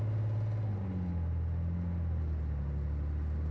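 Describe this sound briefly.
Cummins ISL diesel engine of a New Flyer D40i transit bus running as the bus drives along, heard inside the passenger cabin as a loud, steady low drone.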